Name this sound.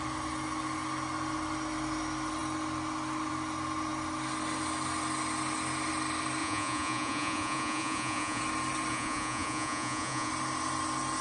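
electric motor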